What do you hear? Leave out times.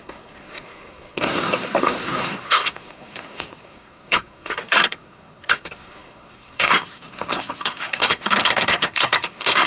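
Thin metal panels and ash tray of a Firebox Freestyle folding stove clinking, scraping and rattling as it is taken apart and packed.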